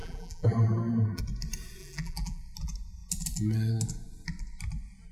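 Typing on a computer keyboard: scattered single keystrokes. A man's voice makes two drawn-out wordless sounds, about a second in and again near four seconds.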